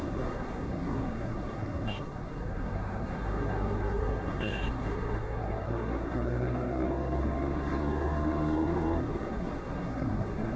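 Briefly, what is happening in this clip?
KTM Duke's single-cylinder engine under way.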